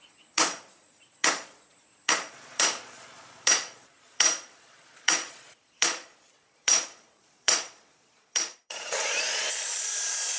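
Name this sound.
hammer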